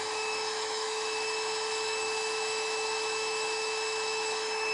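AC router motor, used as a CNC spindle, running steadily at a commanded 25,000 RPM, measured at about 26,000 RPM, under an Arduino zero-cross-detection speed controller. It makes a steady high whine over a rushing hiss.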